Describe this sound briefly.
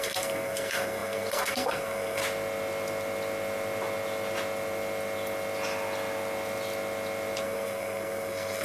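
A hooked fish thrashing and splashing at the surface of a small pond as it is played on a rod.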